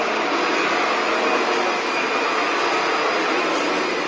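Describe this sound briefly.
Upright vacuum cleaner running steadily as it is pushed over carpet: a constant rushing whir with a faint high whine.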